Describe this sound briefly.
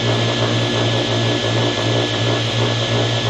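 Shop-built table saw running with a steady low hum, its blade cutting through 15 mm MDF board.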